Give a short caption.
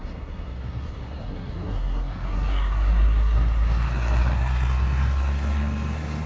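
City bus passing close by.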